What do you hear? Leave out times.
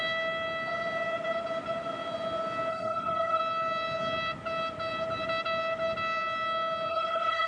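Diesel shunting locomotive BB 64047 (BB 63500 series) sounding its horn on one steady note.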